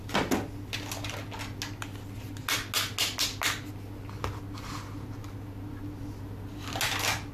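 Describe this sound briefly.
Small plastic toy pieces being handled, clicking and tapping against each other.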